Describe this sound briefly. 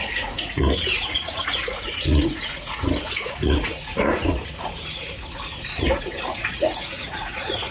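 Wet, watery sounds in a concrete pig pen where a sow has just been bathed.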